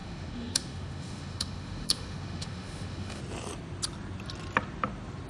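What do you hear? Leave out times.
Close-up eating sounds from roasted clams: chewing and sipping from the shell, with about seven sharp clicks scattered through.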